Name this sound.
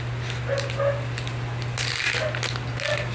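plastic packet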